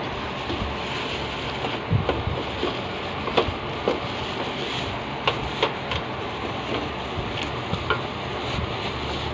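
Clear plastic wrapping crinkling and rustling as it is pulled off a new electric hot plate, with a few short sharp clicks scattered through, over a steady background hiss.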